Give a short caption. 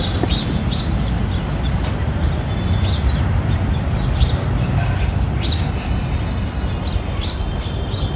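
Street ambience.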